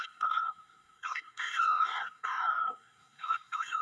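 A man imitating a rooster with his voice: three cock-a-doodle-doo crows in quick succession, each a few short high notes running into a longer held note.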